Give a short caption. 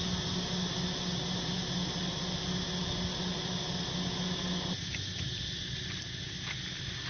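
Steady high-pitched drone of forest insects.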